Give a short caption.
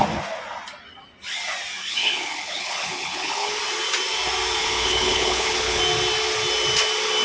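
Pouch packing machinery running.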